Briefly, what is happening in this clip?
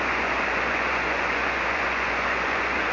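Steady static hiss from a ham radio receiver on 40-metre SSB while no station is transmitting, over a faint low hum.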